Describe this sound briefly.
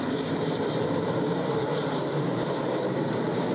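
A field of dirt modified race cars with their engines running together in a loud, steady, blended drone.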